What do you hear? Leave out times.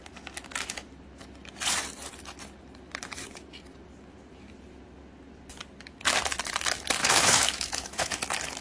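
Plastic snack-bread wrappers crinkling and tearing as they are handled and opened, and the paper sticker sleeves inside peeled apart.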